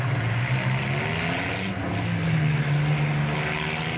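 Several demolition derby cars' engines revving hard together, their pitch rising and falling, as the cars push against each other and spin their wheels.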